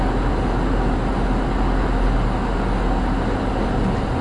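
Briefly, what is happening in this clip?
A car driving at road speed, heard from inside the cabin: steady engine hum and tyre and road noise.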